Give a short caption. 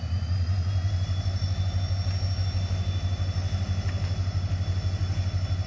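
Passenger train pulling out of the station.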